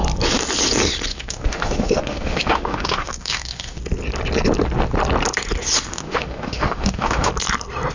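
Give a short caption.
Close-miked eating sounds: jjapaghetti black-bean noodles slurped and chewed with many small wet clicks and smacks, and some crunching bites of kimchi.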